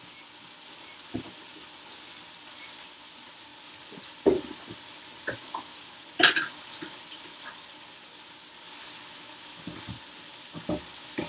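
Chicken pieces sizzling as they brown in a skillet: a steady frying hiss. A few sharp clicks and knocks break through it, the loudest about six seconds in and several near the end as a utensil turns the chicken in the pan.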